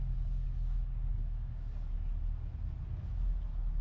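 Car engine running at low speed as the car creeps forward, a steady low hum.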